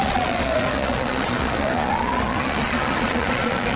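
A siren wailing, its single tone sliding slowly down, rising again about two seconds in, then falling slowly. It plays over a steady background rumble from the running model train layout.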